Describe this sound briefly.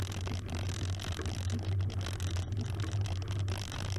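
Mountain bike rolling along a grass-and-gravel track, picked up by a camera mounted beside the front fork: a steady, loud low rumble from the tyres and wind on the microphone, with a hiss over it.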